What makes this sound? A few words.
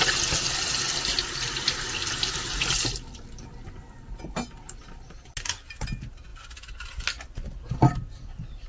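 water tap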